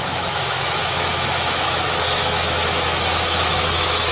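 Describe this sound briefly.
Hino 500 FM 260 JD dump truck's six-cylinder diesel engine pulling steadily up a slick mud climb. It grows steadily louder as the truck comes close and passes by.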